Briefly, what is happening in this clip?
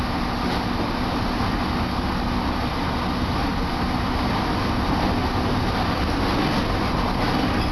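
Steady running noise of an electric train heard from inside the passenger car: a loud, even rumble of wheels on rails at speed.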